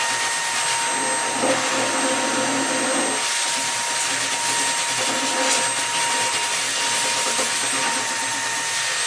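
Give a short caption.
Steady whir of an electric blower motor with a thin high whine, at an even level throughout, and a few faint clicks.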